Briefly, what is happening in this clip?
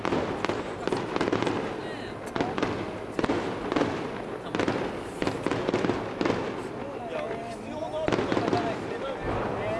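Fireworks shells bursting in quick succession.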